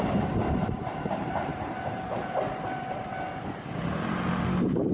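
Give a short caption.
Japanese level-crossing warning bells ringing steadily while a Keio Line commuter train passes.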